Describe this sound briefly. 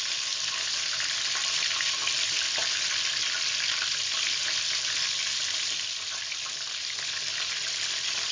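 Breaded chicken pieces frying in hot oil in a pan: a steady, continuous sizzle, with metal tongs now and then tapping and scraping the pan as the pieces are turned.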